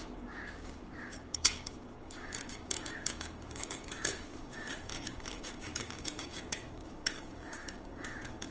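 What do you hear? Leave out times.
Knife blade scraping the bark off a guava cutting's stem: soft short scrapes in runs of two or three, with a few sharp clicks.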